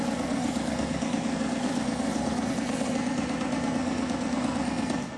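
Sustained rapid machine-gun fire, a steady loud rattle that breaks off briefly near the end and starts again.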